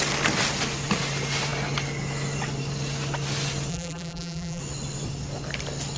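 Tropical forest ambience: insects calling, with scattered sharp clicks and snaps and a steady low hum underneath.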